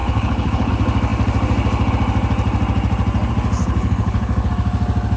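Four-wheeler ATV engine running steadily at low revs, with an even low throb.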